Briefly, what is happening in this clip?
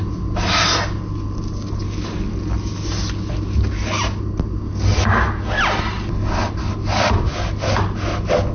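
Knife work on a wooden cutting board: scattered knocks and scraping while an eggplant is peeled.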